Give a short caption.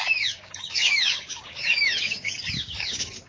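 A mixed flock of small parrots, sun conures and lovebirds among them, squawking and chattering in rapid overlapping bursts of harsh, high calls.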